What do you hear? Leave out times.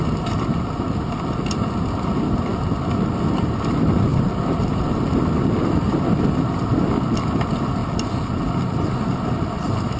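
Steady rumble of a bicycle in motion, picked up by a handlebar-mounted GoPro: wind on the camera and the vibration of the tyres and frame, with faint regular ticking.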